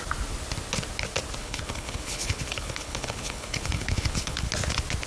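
Keys of a Logitech Rugged Folio iPad keyboard case being typed on close to a microphone: soft, super subtle clicks at an irregular pace, several a second. There is a brief hiss at the very start.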